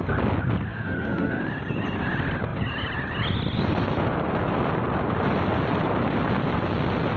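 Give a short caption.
Road and traffic noise heard from a moving vehicle on a city street, mixed with wind rushing on the microphone.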